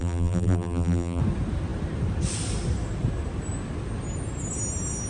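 City street traffic rumbling steadily, with a short hiss of air about two seconds in.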